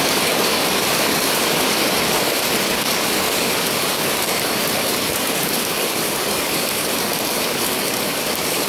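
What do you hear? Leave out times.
Steady rain falling on wet pavement.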